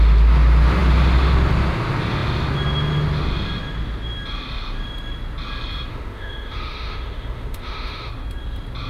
維軒門市, Fangliao Township - Truck unloading
Night outside the convenience store, Late night street, Traffic sound, Truck unloading, Game Machine Noise, Dog
Binaural recordings, Sony PCM D100+ Soundman OKM II